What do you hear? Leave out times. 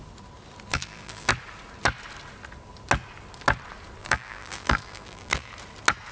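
A thin sapling being chopped through at its base with a hand blade.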